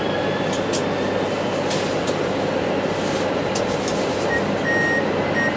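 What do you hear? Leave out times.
AnsaldoBreda Sirio light-rail tram running along the track, heard from inside the front cab as a steady rumble.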